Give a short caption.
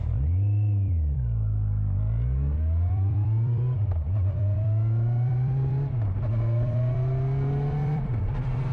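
Kawasaki Versys 1000 GT's inline-four engine heard close to its Akrapovic carbon silencer.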